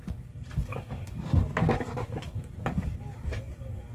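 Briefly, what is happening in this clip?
Clicks and knocks of a screwdriver working the retaining screw out of a corded drill's chuck.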